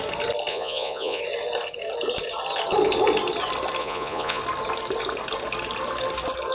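Steady rush and splash of water from a garden hose pouring into a turtle pond.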